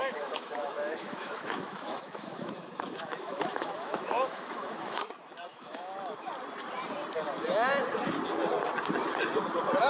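Voices of people talking, with scattered sharp knocks of cricket balls striking bats and the hard pitch; the loudest knock comes about halfway through.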